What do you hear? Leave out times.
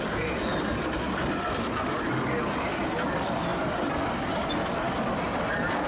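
Minneapolis steam traction engine rolling slowly past close by: steady mechanical running of the engine, gearing and steel wheels.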